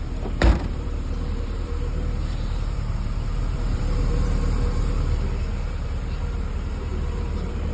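A single sharp knock about half a second in, over a steady low hum.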